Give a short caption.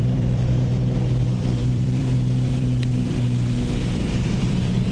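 Cessna 310's twin piston engines and propellers droning, heard inside the cabin on the landing approach.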